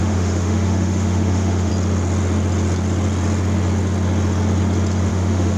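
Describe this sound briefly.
John Deere 4620's six-cylinder turbocharged diesel engine running steadily under load as the tractor pulls a soil finisher through the ground. The drone holds an even pitch and level throughout.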